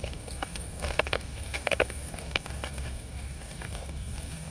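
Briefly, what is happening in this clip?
Young wild boar feeding and moving about on the ground below.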